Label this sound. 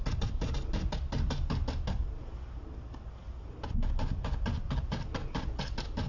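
paintbrush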